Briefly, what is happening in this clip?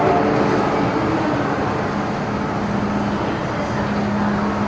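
MTR Island Line M-Train pulling into the station and slowing to a stop beside the platform, with steady running and rolling noise.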